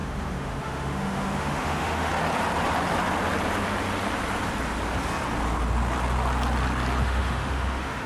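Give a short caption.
City road traffic noise.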